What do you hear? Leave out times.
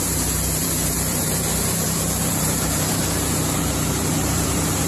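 A grain auger running with its engine throbbing in a steady low beat as it pours cleaned seed peas into a grain truck's trailer.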